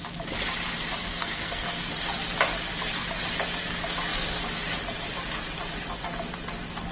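Oil sizzling in a frying pan as flaked saltfish is added to sautéing onion, tomato and bell pepper and worked in, with one brief tap about two and a half seconds in.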